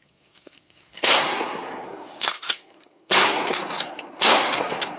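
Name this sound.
shotgun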